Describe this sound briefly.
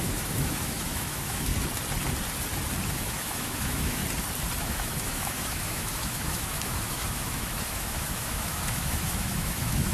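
Steady rain.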